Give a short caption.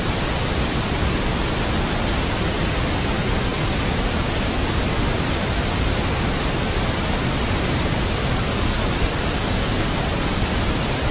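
Steady static noise: an even, featureless hiss spread from low to high pitches, with no rhythm or change.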